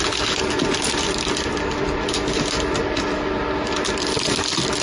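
Clear plastic bag around a boxed figure crinkling and rustling as the box is handled and turned, with a few light clicks.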